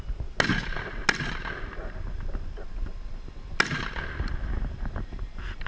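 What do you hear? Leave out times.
Gunshots from an AR-15-style semi-automatic rifle: four single aimed shots.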